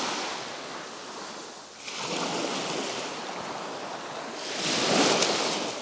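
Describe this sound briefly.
Small waves breaking and washing up a sandy beach.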